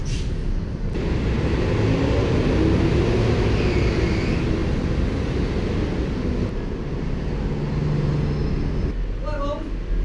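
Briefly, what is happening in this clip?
City street ambience: cars passing, with people talking nearby.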